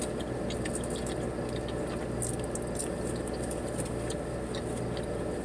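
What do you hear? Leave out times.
A person chewing a mouthful of breakfast burrito, soft wet mouth sounds with a few sharper clicks now and then, over a steady low hum.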